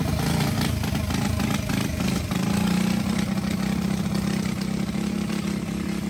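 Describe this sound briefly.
Junior dragster's single-cylinder engine idling steadily.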